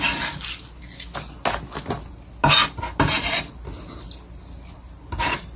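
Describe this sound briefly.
Kitchen knife cutting scallions on a wooden cutting board.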